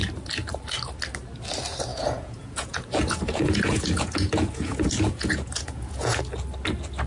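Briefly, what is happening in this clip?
A person eating fish curry close to the microphone: steady chewing with frequent small, irregular clicks and snaps.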